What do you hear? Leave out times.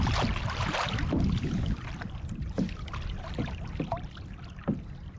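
Waves slapping and sloshing against a fishing kayak's hull in choppy wind-over-tide sea.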